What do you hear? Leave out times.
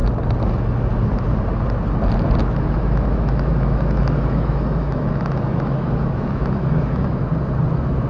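Car engine and tyre noise heard inside the cabin while driving along a highway: a steady low hum, with a few light ticks and rattles.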